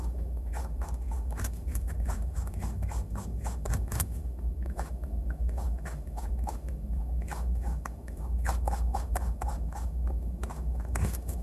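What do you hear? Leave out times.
Prairie dog biting and chewing a slice of raw white radish: a continuous run of small, crisp crunches, over a steady low hum.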